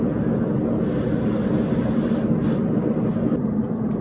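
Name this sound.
eating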